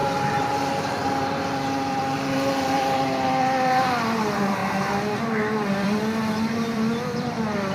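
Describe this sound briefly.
Electric motor of a Hobbyking Princess RC speedboat whining at speed, its pitch sliding down and back up as the throttle is eased and opened.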